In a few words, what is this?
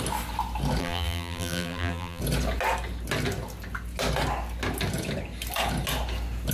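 ladle and pot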